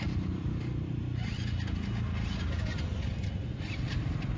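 Road traffic passing close by: a vehicle engine's steady hum, joined about one and a half seconds in by a louder rushing hiss with scattered clicks.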